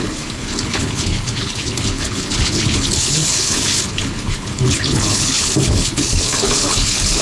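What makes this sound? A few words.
water tap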